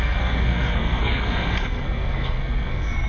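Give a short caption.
Loud, steady road-traffic rumble with the indistinct chatter of a group of people.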